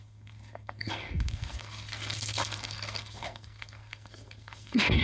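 Rustling and crinkling of a fabric cover and leaves brushed by handling, with a short, louder voice sound about four and a half seconds in.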